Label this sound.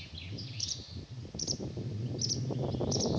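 songbird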